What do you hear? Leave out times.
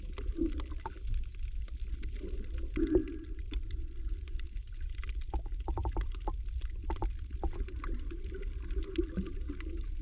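Water sloshing and gurgling close to the microphone over a steady low rumble.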